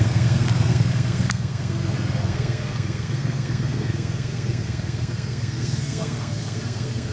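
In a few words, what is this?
motor vehicle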